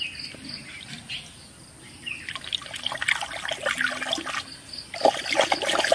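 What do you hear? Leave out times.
Muddy water in a small dug hole being churned by hand and stick.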